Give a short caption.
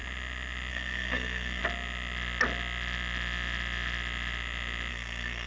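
Steady low hum with a few sharp clicks and knocks over it.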